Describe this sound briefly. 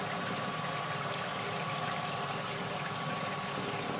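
Kason Vibroscreen vibratory screener running steadily with a constant machine hum and rattle while a dark slurry is poured onto its screen, with some liquid splashing.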